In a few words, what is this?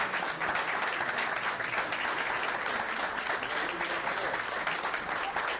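applause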